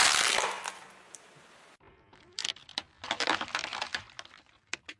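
Car tyre crushing objects: a loud crack right at the start as it rolls onto shiny red balls, then a run of crackling snaps and splashes from about two and a half seconds in as it crushes a plastic basket of water balloons, which burst and spray water.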